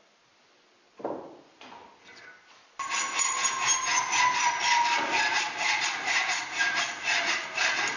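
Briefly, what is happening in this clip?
A few light handling knocks.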